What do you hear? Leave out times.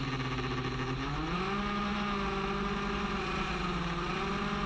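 Stage6 R/T big-bore two-stroke racing scooter engine heard onboard at high revs.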